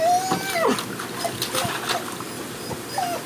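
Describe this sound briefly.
Golden retriever whining.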